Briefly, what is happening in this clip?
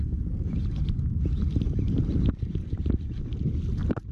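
Steady low rumble with scattered clicks and knocks as a baitcasting reel is wound in and a small fish is handled in a boat.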